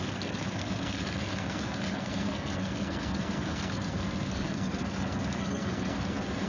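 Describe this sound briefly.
New Holland TC5070 combine harvester running while harvesting sunflowers: a steady engine and threshing drone that grows gradually louder as the machine comes close and passes by.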